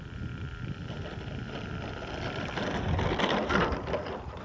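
Wind buffeting the microphone, with the faint steady whine of a .36 glow-engined RC model plane fading away over the first couple of seconds; a louder burst of rustling noise comes near the end.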